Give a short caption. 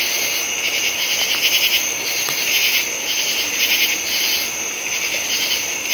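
Night insects calling in chorus.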